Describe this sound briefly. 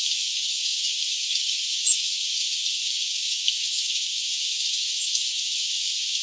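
Steady rain falling, heard as a thin, even hiss with no low end.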